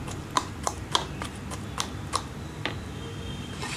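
Metal fork clicking against a plastic bowl while stirring a wet egg and chopped-vegetable mixture: irregular light clicks, about three a second, for the first three seconds, then a brief hiss near the end.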